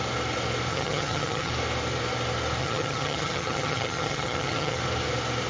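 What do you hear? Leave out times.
A steady motor drone at one constant pitch, with no revving, rise or fall and no breaks.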